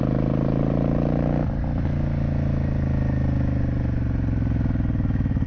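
Kawasaki Vulcan VN750 V-twin motorcycle engine running under way. Its pitch climbs slightly, breaks off briefly a little under two seconds in, then carries on lower and slowly falling.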